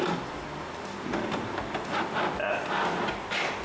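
Wooden drawer being fitted into its cabinet opening and pushed in on metal soft-close drawer slides, giving a string of short clicks and knocks as it engages the slides.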